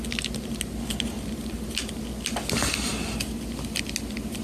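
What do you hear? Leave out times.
Small metal screwdriver clicking and scraping in the screw heads of a plastic toy train chassis, with irregular ticks and rattles as the small plastic parts are handled.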